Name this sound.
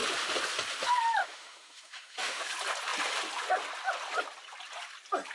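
water splashing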